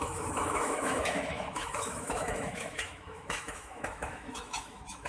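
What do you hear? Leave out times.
Ex-JR 203 series coaches rolling past behind a diesel locomotive.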